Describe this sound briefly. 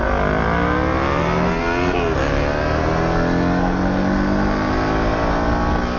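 Sport motorcycle engine pulling away and accelerating.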